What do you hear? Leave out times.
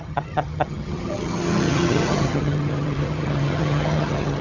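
Quick repeated spoken syllables.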